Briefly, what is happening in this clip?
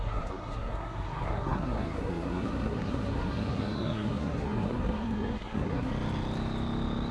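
Yamaha Stratoliner's big V-twin engine running under way.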